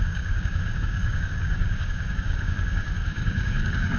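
ATV engine idling steadily, a low rumble with an even higher-pitched hum above it.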